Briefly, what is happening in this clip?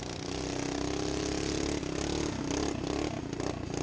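Small engine of a modified motorized barstool racer running hard, heard from onboard, its pitch rising and dropping with the throttle.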